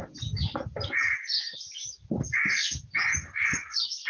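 Crows cawing faintly and repeatedly, about five short harsh calls, with low rustles and thumps of someone moving close to the microphone.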